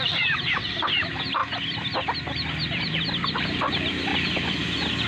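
Chickens clucking while they feed, with rapid high peeping throughout and a couple of sharp clicks about one and a half seconds in.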